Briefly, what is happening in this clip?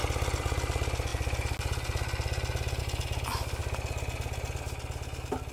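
Motorcycle engine running steadily at idle, low in pitch and even, with no revving.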